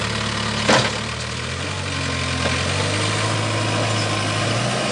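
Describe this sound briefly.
Backhoe loader's diesel engine running under load, its pitch rising and falling over and over as the hydraulic digging arm works.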